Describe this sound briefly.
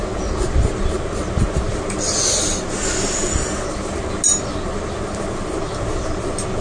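Pencil sketching on drawing paper: many short, scratchy strokes in quick succession.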